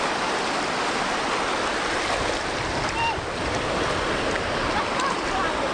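Sea surf: small waves breaking and washing over the shallows at the water's edge, a steady rush.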